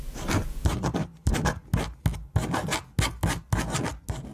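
Pen writing on paper: a quick series of short strokes, like a signature being written, stopping near the end.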